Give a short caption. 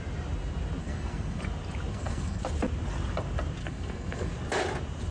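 Background noise at a noodle stall's cooking counter with a few sharp clinks of crockery and utensils, two of them loud.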